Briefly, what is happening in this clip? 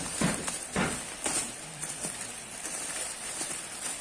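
Thin plastic packaging crinkling and crackling as hands pull at a film-wrapped plastic bag. The crackles come in irregular bursts.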